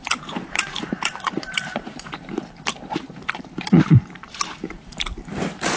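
A person biting and chewing a crunchy snack taken from a jar: a string of sharp, separate crunches, with a brief voiced sound about four seconds in.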